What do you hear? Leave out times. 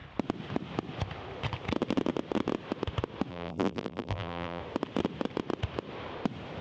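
Aerial fireworks display.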